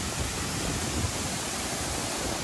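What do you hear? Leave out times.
Steady rush of a waterfall's falling water.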